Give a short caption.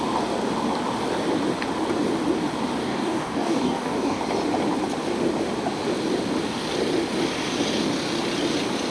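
Bicycle rolling along a paved bike lane: a steady rumble of the tyres on the path.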